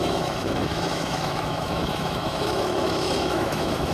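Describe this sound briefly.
A jon boat's 12 hp LCT engine running steadily at speed with two people aboard, growing gradually louder as the boat approaches, with wind buffeting the microphone.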